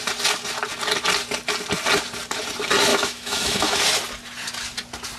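Shipping packaging rustling and crinkling as a package is handled and opened, with two louder crackles about two and three seconds in. A faint steady hum runs underneath.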